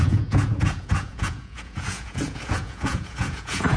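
A rag rubbing over a chalk-painted wooden drawer front in quick, uneven back-and-forth strokes, buffing in dark wax.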